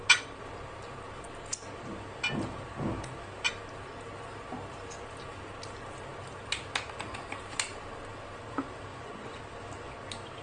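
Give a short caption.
Close-miked mouth sounds of eating by hand.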